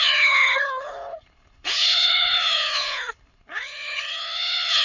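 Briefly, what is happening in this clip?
Domestic cat meowing over and over.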